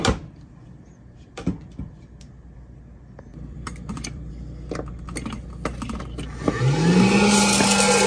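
A few sharp plastic clacks and clicks from handling the popper and its power plug. About six and a half seconds in, the Presto PopLite hot-air popper's motor starts: its hum rises in pitch and levels off as the fan comes up to speed, with a steady rush of air.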